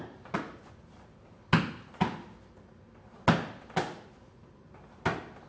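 Punches landing on a defender's raised, covering forearms: four pairs of sharp smacks, the two hits of each pair about half a second apart, with a short echo after each.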